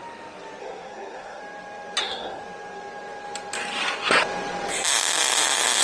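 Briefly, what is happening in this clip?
Arc welding a half-inch bolt onto a clamp.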